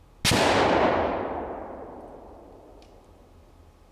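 A single shot from a VEPR semi-automatic rifle chambered in 7.62x54R, about half a second in, followed by a long echo that dies away over about two seconds.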